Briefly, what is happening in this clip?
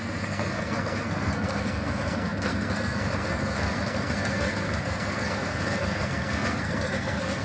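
Belt-driven meat grinder running steadily, a low hum with a gritty grinding noise as its auger crushes chalk into powder that is forced out through the grinder plate.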